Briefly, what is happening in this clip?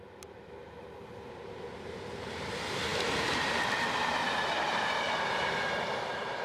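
A Class 37 diesel locomotive with a single Mk2 coach approaches and passes.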